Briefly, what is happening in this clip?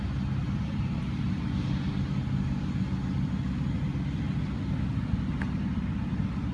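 Peterbilt 337 truck's diesel engine idling steadily.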